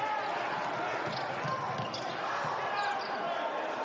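Basketball being dribbled on a hardwood court during live play.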